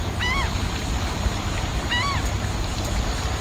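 A bird calling twice, about half a second in and again past the middle: short, honking calls that rise and then fall in pitch, over a low steady rumble.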